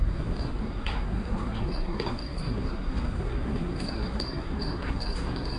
North Hsinchu Station, 新竹市東區 - walking in the Station
walking in the Station